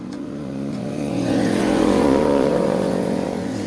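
A motor vehicle passing on the road, its engine growing louder to a peak about two seconds in and then fading.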